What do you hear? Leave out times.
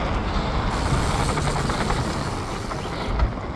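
Commencal Supreme DH29 downhill mountain bike ridden fast down a dirt trail: wind rushing over the microphone, tyres rolling on dirt, and the chain and suspension rattling.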